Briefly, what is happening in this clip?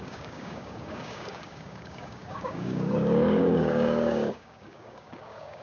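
Water sloshing and splashing around two elephants sparring in a river.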